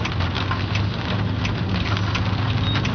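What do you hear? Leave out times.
Rain pattering on a car's windshield and roof, heard from inside the cabin as many small sharp ticks, over the steady low hum of the car running in slow traffic.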